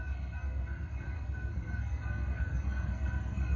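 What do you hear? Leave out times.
Freight train's locomotive air horn sounding three blasts at a grade crossing.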